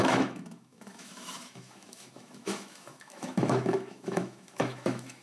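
Cardboard boxes of Panini Dominion hockey cards being lifted out of a shipping case and set down on a table: a loud knock just after the start, then several bumps and scrapes of boxes knocking together in the second half.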